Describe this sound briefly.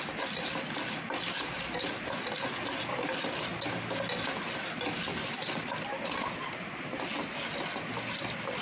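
Dry popcorn kernels stirred in hot oil in a pot with a wooden slotted spatula, with a steady scraping and many light clicks as the kernels knock about. The kernels are being tossed in oil over high heat before they begin to pop.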